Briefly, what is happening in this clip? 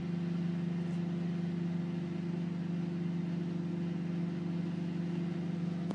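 LG convection microwave oven running: a steady hum from its transformer and cooling fan as it heats a bowl of lemon water.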